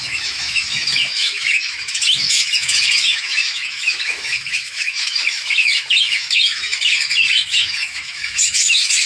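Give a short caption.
A flock of zebra finches calling all together: a dense, constant chatter of many overlapping short, high chirps as the birds crowd onto a dish of food.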